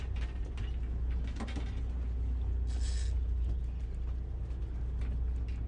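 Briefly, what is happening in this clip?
Sportfishing boat's engine running with a steady low drone.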